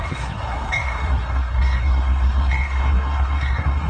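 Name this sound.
diesel locomotive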